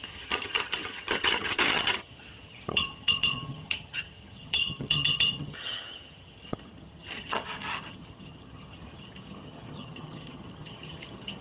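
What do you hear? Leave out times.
Clicks and knocks of bottles and utensils against a glass blender jar.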